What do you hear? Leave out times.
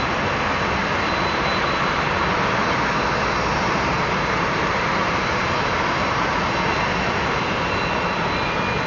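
Boeing 737-800's CFM56-7B jet engines running at low power as the airliner rolls along after landing.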